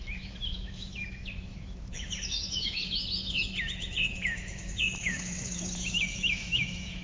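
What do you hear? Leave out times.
Songbirds singing and chirping almost without pause, with many quick high calls and repeated falling runs of notes, over a low rumble.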